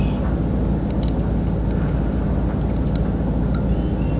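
A steady low background hum with a few faint, sparse clicks.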